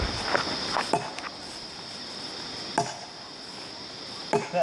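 Wood being chopped: a few sharp, irregular blows, the two loudest about three and four and a half seconds in, over a steady high drone of night insects.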